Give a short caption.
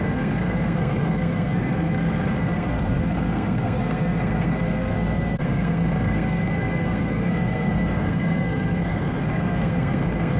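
Police helicopter's engine and rotor noise heard from on board: a steady, unchanging drone with a thin high whine over it.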